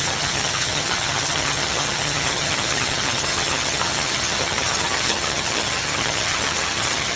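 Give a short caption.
Steady rain falling, an even hiss of drops throughout, with a faint low rumble underneath.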